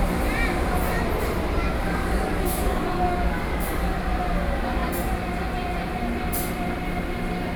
Minquan West Road Station, Taipei City - in the MRT stations